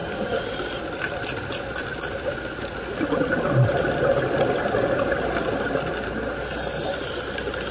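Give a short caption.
Scuba diver breathing through a regulator underwater.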